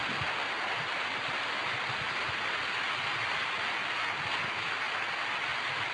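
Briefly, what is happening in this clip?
A large audience applauding steadily.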